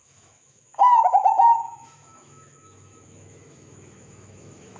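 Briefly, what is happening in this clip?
Zebra dove (perkutut) cooing.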